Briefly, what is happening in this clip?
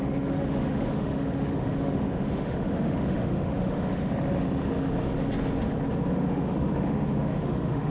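Cabin interior of a Mercedes-Benz O530 Citaro bus underway: its Daimler OM906hLA six-cylinder diesel runs steadily under road and tyre noise, with no marked change in engine speed.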